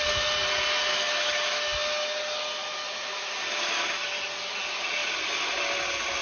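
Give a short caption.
Angle grinder with a cutting disc running at full speed and cutting into a metal engine rocker cover: a steady high whine over a grinding hiss, dipping a little as the disc bites.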